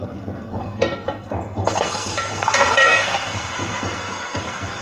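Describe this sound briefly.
Boiled goat trotters tipped from a plate into hot oil in a metal pot: a few metallic clinks.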